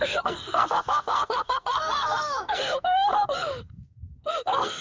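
Young people yelling and shrieking as they ride a torpedo sled down a steep, bumpy snow slope. The high, wailing cries rise and fall, loudest in the middle, over scuffing and rustling noise.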